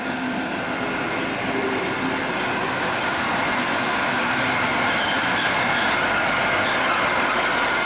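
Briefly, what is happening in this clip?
Regional train of DB coaches rolling along a platform, the wheels rumbling on the rails with a few thin steady squeal tones. It grows steadily louder as its DB class 218 diesel-hydraulic locomotive draws level.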